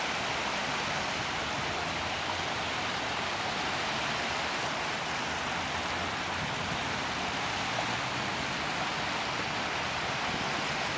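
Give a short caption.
Steady, even hiss of noise with no pitch or rhythm, holding one level throughout.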